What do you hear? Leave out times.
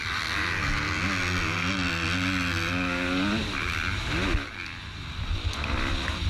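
Motocross bike engine at race speed, revs rising and falling repeatedly as the rider throttles and shifts, over a heavy rushing noise from riding.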